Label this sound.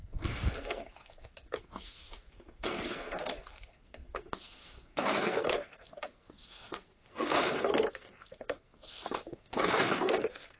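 water scooping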